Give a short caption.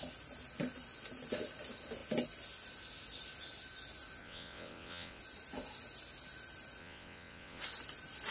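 Insects chirring steadily in a high pitch.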